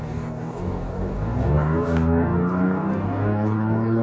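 2.7-litre twin-turbo V6 Ford Bronco accelerating hard through a Corsa cat-back exhaust, heard from inside the closed cabin. The engine note climbs in pitch from about a second in, dips briefly about two and a half seconds in, then climbs again.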